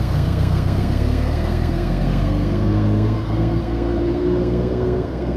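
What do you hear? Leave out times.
Turbocharged Scion FR-S's flat-four engine running at low revs as the car pulls away, its pitch rising and falling with the throttle.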